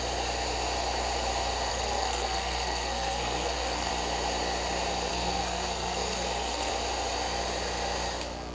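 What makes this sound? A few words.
hair dryer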